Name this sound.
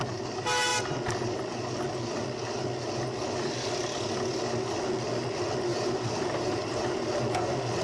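car horn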